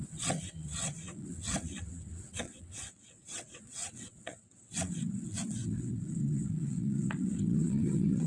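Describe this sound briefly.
Knife slicing shallots on a wooden cutting board: irregular sharp taps of the blade going through the bulbs and striking the board.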